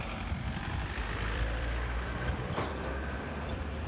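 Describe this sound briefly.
A motor vehicle's engine running with a steady low rumble, with wind buffeting the microphone.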